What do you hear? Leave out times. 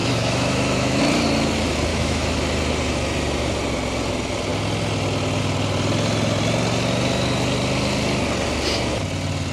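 KTM 890 Adventure R's parallel-twin engine running at low, fairly steady revs.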